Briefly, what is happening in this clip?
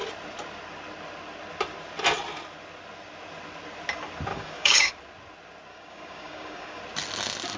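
Stick (arc) welding.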